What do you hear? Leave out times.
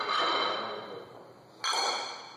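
Barbell loaded with rubber bumper plates landing on the floor after being dropped from overhead, bouncing with a few thuds while the steel bar rings and fades.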